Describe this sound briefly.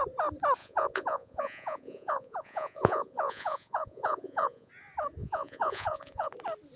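Grey francolin (teetar) calling.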